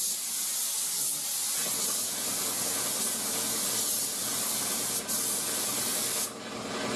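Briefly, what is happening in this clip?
Gravity-feed compressed-air spray gun hissing as it sprays primer, cutting off briefly a few times between passes.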